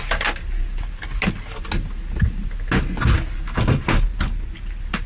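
An early VIC 20's plastic case being set down on a desk and shuffled into place against a Commodore 64: a scatter of light knocks and clicks of plastic on wood and plastic.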